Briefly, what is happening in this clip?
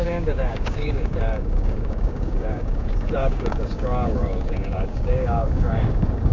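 Steady low rumble of a Chevrolet pickup truck driving, heard inside the cab.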